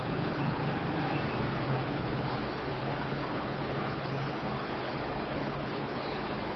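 Steady low hum and hiss of a desktop PC's fans running while Windows restarts, with the hum easing a little in the second half.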